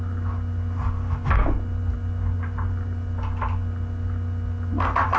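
Steady electrical hum, with one sharp knock about one and a half seconds in as an apple corer is pushed down through an apple onto the cutting board, then a few light clicks and a short clatter near the end as the apple slices are pulled apart.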